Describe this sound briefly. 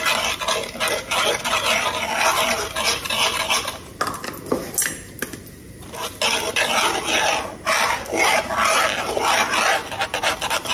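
Metal spoon stirring and scraping gari (cassava flakes) around a metal pot as they swell in hot water into a stiff dough.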